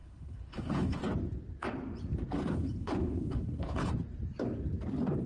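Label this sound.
knocking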